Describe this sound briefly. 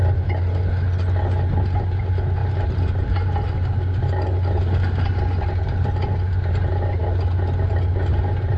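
Tractor engine towing an International Harvester disc plough under load, a steady low drone.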